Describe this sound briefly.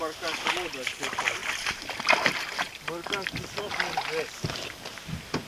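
A man's voice talking quietly some distance off, with a few short knocks and splashes from someone wading in shallow water and handling a small boat.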